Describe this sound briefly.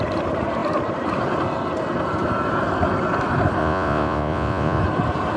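Electric dirt bike riding along a dirt track: a faint motor whine that drifts up and down in pitch with speed, over wind rush on the microphone and tyre noise, with repeated low rumbles.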